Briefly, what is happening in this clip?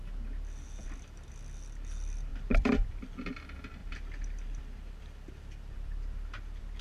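Fishing reel cranked while playing a hooked salmon, giving light intermittent ticking over a steady low rumble.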